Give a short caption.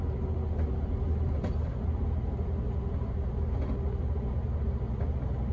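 Scania N270UD double-decker bus's five-cylinder diesel and drivetrain heard from inside the saloon while under way at speed: a loud, steady low drone with road noise.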